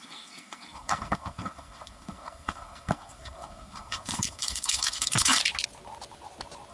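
Light taps, clicks and rustles of hands handling a miniature dollhouse wall cabinet and its small door, with a sharp knock about two and a half seconds in and a quick flurry of clicks around four and a half to five and a half seconds in.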